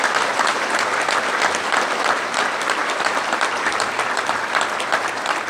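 Audience applauding, a steady mass of clapping with separate sharp claps from close by standing out over it.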